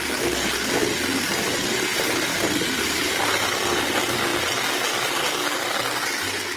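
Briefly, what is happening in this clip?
Electric hand blender with a whisk attachment running at speed, beating eggs and sugar in a plastic bowl.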